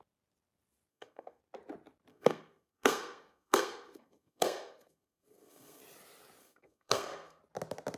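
A clear plastic compartment snack box being shut: its plastic lid and clasps snap and click, with four sharp snaps about two-thirds of a second apart, then a brief scraping rustle of plastic, another snap and a few small clicks near the end.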